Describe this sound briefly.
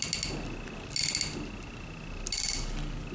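Craftsman Premium Grade ratchet's 84-tooth gear and pawl clicking in four short runs of rapid fine clicks as the drive is turned by hand with the cover plate off. It is a function check of the freshly reassembled mechanism, which is engaging properly so far.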